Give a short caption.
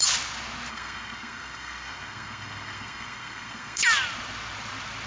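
Two .177 pellets striking a steel inch spinner target, each a sharp metallic clang with a brief ringing tail.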